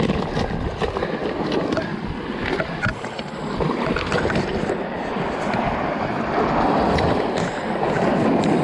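Sea water washing and sloshing against rocks, swelling about six seconds in, with sharp clicks scattered through.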